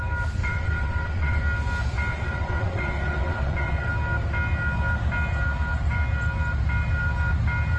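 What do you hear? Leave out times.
Freight diesel locomotive's air horn sounding the grade-crossing signal of long, long, short, long.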